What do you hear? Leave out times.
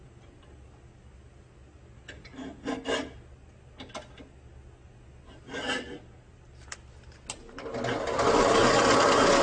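A drill press running, its bit boring into a small titanium knife-guard plate clamped in a drill-press vise.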